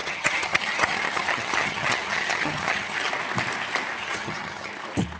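Audience applauding, dying away near the end, with a single low thump about five seconds in.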